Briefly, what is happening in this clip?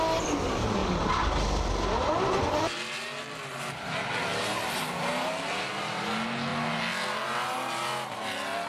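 Drift car's engine revving up and down through a slide, with tyre squeal.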